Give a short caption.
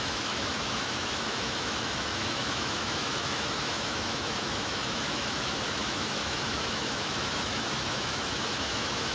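Steady, even rushing noise, like running water, with no peacock calls or other events.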